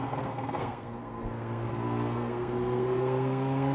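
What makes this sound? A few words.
car engine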